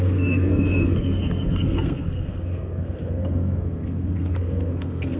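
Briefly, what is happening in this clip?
Shallow floodwater sloshing and splashing as a gill net with fish in it is handled and pulled through it, with scattered knocks.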